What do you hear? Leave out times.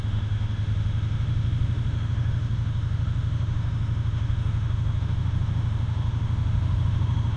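Cruiser motorcycle engine running steadily at low speed, heard from the rider's seat.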